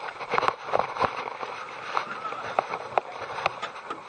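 Irregular knocks, taps and rubbing as a small boat is gripped and lifted by hand, with handling noise close to the microphone.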